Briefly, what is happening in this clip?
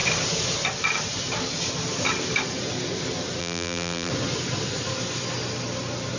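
Vegetables sizzling in steel sauté pans over gas burners.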